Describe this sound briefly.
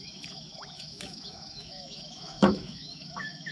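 Riverside dawn chorus: birds calling in repeated groups of short chirps over a steady high insect drone.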